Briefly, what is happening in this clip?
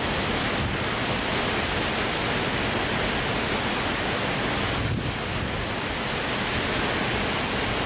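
Steady rush of a wide waterfall pouring over a rock ledge into a pool.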